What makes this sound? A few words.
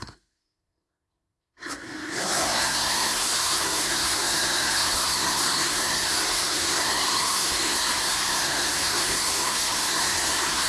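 drone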